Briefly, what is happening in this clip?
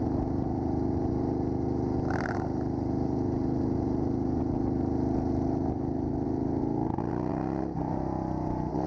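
Motorcycle engine running steadily at road speed, heard from the rider's helmet camera with wind rush.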